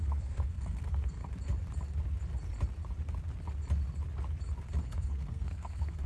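Horse's shod hooves clip-clopping on a paved road in an even rhythm while pulling a carriage, over a steady low rumble.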